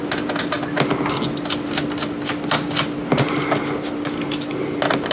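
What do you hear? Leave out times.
Small Phillips screwdriver backing out the screws of a Dell Inspiron 1525's plastic bottom access panel.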